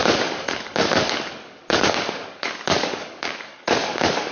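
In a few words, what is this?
firework cake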